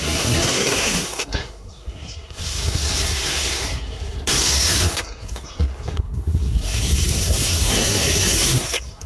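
Power drill running in about four bursts of one to two seconds, its motor pitch rising and dipping as it works into the timber.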